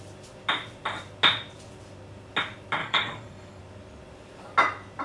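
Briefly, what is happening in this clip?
Hard kitchenware clinking and knocking against a bowl in short, irregular groups of strikes as the sambal is pounded and mixed.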